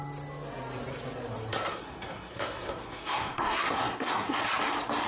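Hand tools cutting wood: a run of short rasping strokes that starts about two seconds in and grows louder and quicker, with a few steady tones underneath at first.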